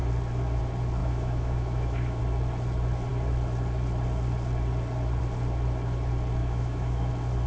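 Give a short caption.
Steady low mechanical hum of machine-shop machinery.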